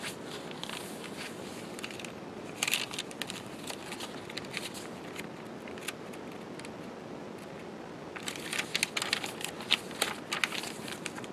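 Paper pages of a handmade junk journal, card stock and lined notebook paper, being turned and handled: crackly rustling in short spells, about half a second in and around two and a half seconds in, then a longer, busier spell near the end.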